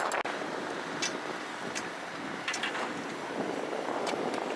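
Pickaxes and shovels striking broken concrete rubble: a handful of sharp metallic clinks at irregular intervals, over steady wind noise on the microphone.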